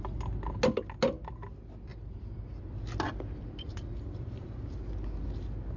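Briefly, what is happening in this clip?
Metal clicking and tapping of hand tools on a Mercedes-Benz C180 W203's front suspension as the lower control arm is refitted.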